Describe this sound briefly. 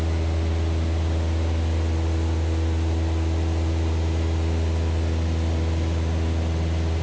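Single-engine light plane's piston engine and propeller droning steadily, heard from inside the cabin.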